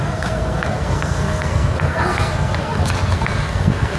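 A person laughing briefly over a steady low outdoor rumble, with light ticks recurring about twice a second.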